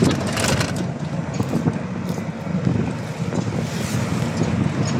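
Steady engine and road noise of a moving vehicle, heard from inside the passenger compartment.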